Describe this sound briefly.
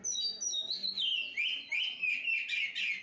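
A black-breasted Oriental magpie-robin singing.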